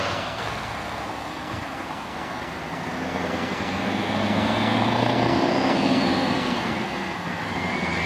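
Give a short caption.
Scania truck diesel engines with open exhaust pipes, running loud and deep as the trucks drive past and pull away.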